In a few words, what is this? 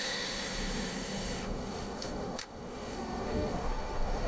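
fishing reel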